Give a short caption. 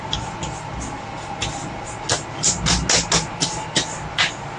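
A hand rubbing over freshly shaved skin and beard close to the microphone.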